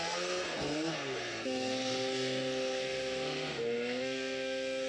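Snowmobile engine running under throttle. Its note wavers and drops in the first second or so, then jumps up and holds steady, with a brief dip near four seconds.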